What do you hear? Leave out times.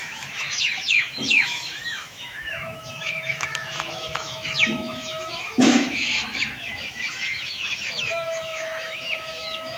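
Birds chirping on and off.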